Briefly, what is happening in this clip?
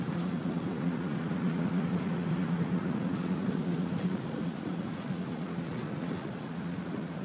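Car driving along a road, heard from the moving car.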